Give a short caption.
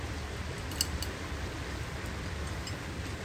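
Steady outdoor noise of wind and flowing river water, with a low rumble of wind on the microphone.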